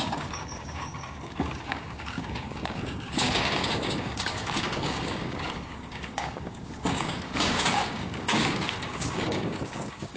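Wheels of a boat dolly rolling over a concrete driveway under a hand-pushed race boat, a continuous rough rumble with a few sharp knocks.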